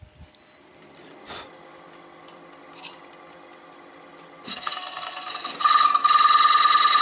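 A few faint clicks of handling, then about five seconds in a steady buzzing tone starts and grows much louder a second later. This is a wood lathe running as the tool takes another pass over the maple platter to remove a flat spot.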